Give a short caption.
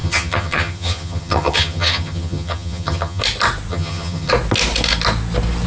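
Allen key clicking and scraping against a screw head and its metal bracket as the screw is tightened into a wooden chair frame: irregular small metallic clicks and taps.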